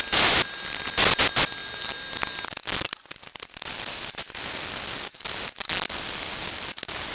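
Electric arc welding a stainless steel exhaust tip onto an exhaust pipe: a steady, rapid crackle of the arc that sets in a little under 3 seconds in. Before it come two short, loud bursts of noise.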